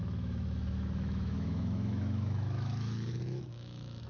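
A car engine accelerating, its pitch climbing steadily for about three seconds before the sound drops back briefly near the end.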